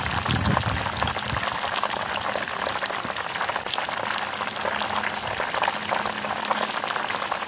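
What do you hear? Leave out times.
Hot oil bubbling and sizzling around a whole chicken deep-frying in a pot: a steady frying hiss.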